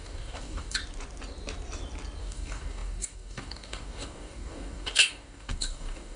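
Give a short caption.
Close-miked eating sounds: fingers squishing rice and curry, and wet chewing, with scattered sharp clicks and smacks.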